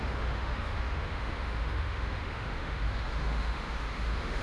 Ascolto il tuo cuore, città. I listen to your heart, city. - “Monday May 18th walk at noon in the time of covid19” Soundwalk
“Monday May 18th walk at noon in the time of covid19” Soundwalk
Chapter LXXX of Ascolto il tuo cuore, città. I listen to your heart, city.
Monday May 18th 2020. Walk all around San Salvario district, Turin, sixty nine days after (but day fifteen of Phase II and day I of Phase IIB) of emergency disposition due to the epidemic of COVID19.
Start at 11:50 a.m., end at h. 00:36 p.m. duration of recording 45’47”
The entire path is associated with a synchronized GPS track recorded in the (kml, gpx, kmz) files downloadable here: